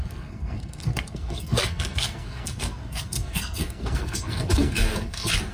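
Handling noise on a boat deck: irregular knocks, taps and rustles as a fishing rod and line are worked, the loudest knock about four and a half seconds in, over a low wind rumble on the microphone.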